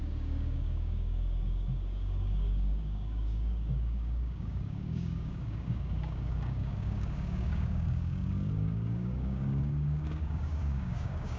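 A vehicle's motor rumbling low and accelerating, with a whine that climbs in pitch from about seven and a half seconds in and a few sharp clicks near the end.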